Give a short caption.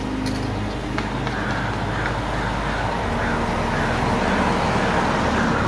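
Street traffic.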